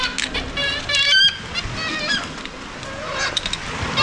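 Black-legged kittiwakes of a nesting colony calling, short nasal calls from several birds in overlapping bursts, the loudest a little over a second in.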